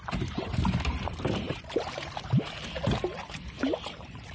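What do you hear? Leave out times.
Water splashing and trickling right beside a kayak hull as a small hooked fish thrashes at the surface and is handled with a fish gripper, with scattered small knocks and clicks throughout.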